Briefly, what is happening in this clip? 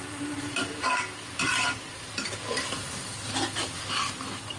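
A metal ladle scrapes and clinks against the inside of a pressure cooker as potatoes are stirred through a thick fried masala.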